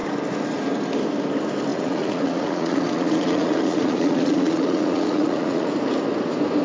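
City street traffic: a large vehicle runs past with a steady low hum that swells in the middle, over the hiss of the street.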